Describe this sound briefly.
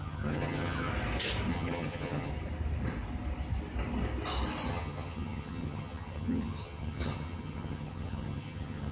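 Golf club heads striking balls at a driving range.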